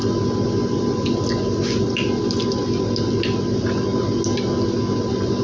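Sausages in teriyaki sauce simmering in a pan and stirred with a spatula: scattered soft clicks and wet squishes over a steady low hum.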